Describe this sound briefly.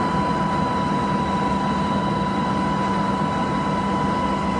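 Steady in-flight cabin noise of a passenger aircraft: a constant engine drone and rumble with a steady high whine running through it.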